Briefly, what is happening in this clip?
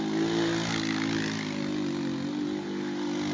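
Honda Recon ATV's single-cylinder engine revving up and down in repeated bursts as the quad slides around on grass.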